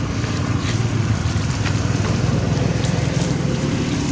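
Steady low drone of a motor, with wind hiss on the microphone.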